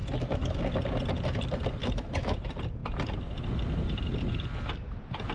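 Electric anchor windlass with an old bronze body hauling chain in under its motor, the chain links clanking as the anchor is drawn up to the bow roller. The motor stops about four and a half seconds in, followed by a couple of short knocks.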